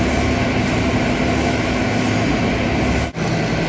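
Steady background hum and hiss with no distinct events, broken by a brief dropout about three seconds in.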